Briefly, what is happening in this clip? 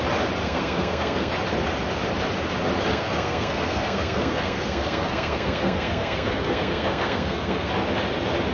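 Steady heavy rain falling, an even hiss of downpour on wet paving.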